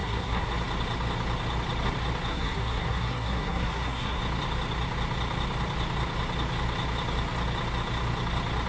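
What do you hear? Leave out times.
Heavy truck engine idling, a steady, even low throb with no change in speed.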